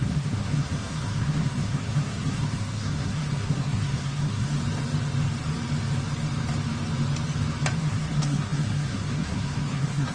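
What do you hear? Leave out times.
Floured chicken pieces frying in hot oil: a steady sizzle with a few faint pops, over a low steady hum.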